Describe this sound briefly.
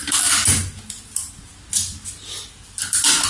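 Paper pattern pieces rustling and sliding across a table as hands move and spread them apart, in a string of irregular short rustles.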